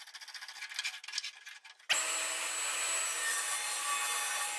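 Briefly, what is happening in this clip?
Light clicks of the hold-down clamp and guard being handled.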